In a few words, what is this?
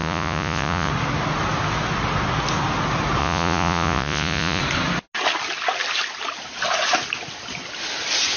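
stream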